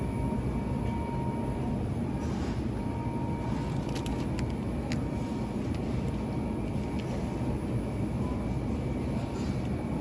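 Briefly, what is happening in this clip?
Steady low rumble of supermarket background noise with a faint constant whine, and a few faint clicks scattered through it.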